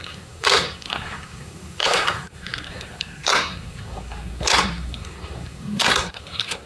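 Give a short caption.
Slime being squeezed, pressed and pulled by hand, with sticky pops and crackles coming in short clusters.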